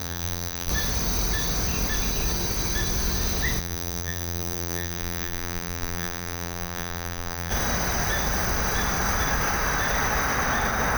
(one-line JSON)
{"title": "南坑口, Baoshan Township - Facing farmland", "date": "2017-09-15 07:18:00", "description": "Facing farmland, Bird call, Traffic sound, Binaural recordings, Sony PCM D100+ Soundman OKM II", "latitude": "24.72", "longitude": "120.96", "altitude": "69", "timezone": "Asia/Taipei"}